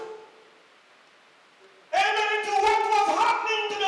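A man's amplified voice through a microphone in a hall: a held note trails off at the start, a pause of about a second and a half follows, then long, drawn-out preaching phrases resume about two seconds in.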